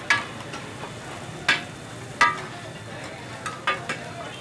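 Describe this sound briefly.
Chicken frying in oil on a large flat tawa griddle, sizzling steadily, while a flat metal spatula scrapes and strikes the griddle. The spatula gives irregular sharp, ringing clangs.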